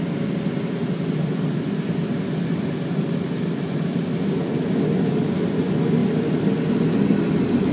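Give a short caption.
Airliner cabin noise heard from a passenger seat.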